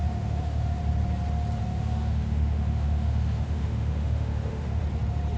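Inboard diesel engine of a wooden abra water taxi running steadily under way, a deep, even rumble.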